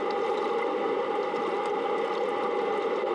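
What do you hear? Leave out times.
Steady underwater hum of the plant's running intake pumps.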